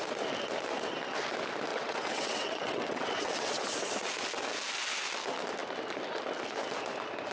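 New Year's Eve fireworks: a dense, continuous crackle of many rockets and firecrackers popping and banging. A whistling rocket sounds about two seconds in and again near the end, and a rushing hiss swells about four and a half seconds in.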